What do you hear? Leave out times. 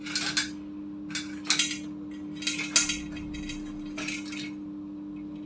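Stripped electrical wires being twisted together by hand into a joint: short scratchy rustles and light metallic clinks come at irregular intervals as the wires rub against the sheet-metal tube-light fixture. A steady low hum runs underneath.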